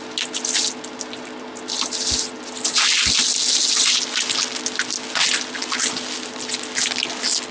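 Clear plastic wrapping crinkling and rustling as it is handled, in scattered crackles with a denser stretch in the middle, over a faint steady hum.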